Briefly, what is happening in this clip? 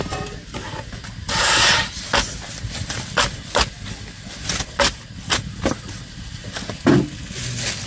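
Thin wooden rolling pin knocking against a wooden dough board, with the thin flatbread dough slapping as it is rolled out and lifted.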